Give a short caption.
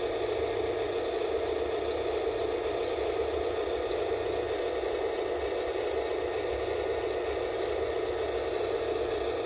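Steady whirring hiss of an RC hydraulic excavator's electric pump running continuously, with no breaks or distinct knocks.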